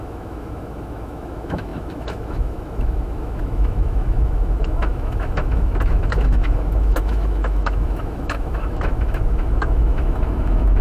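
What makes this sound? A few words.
car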